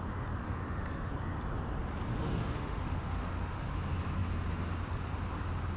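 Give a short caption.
Steady road traffic.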